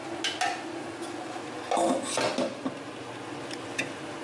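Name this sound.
water tap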